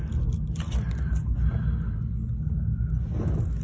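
Parrot biting and tearing at a head of raw cabbage: faint, irregular small crunches and leaf-tearing crackles.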